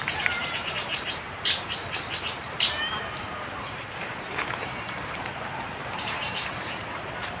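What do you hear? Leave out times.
Forest insects, crickets or similar, keeping up a steady high-pitched drone.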